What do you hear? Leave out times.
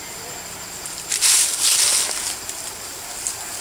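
A brief rustle of leaves and twigs.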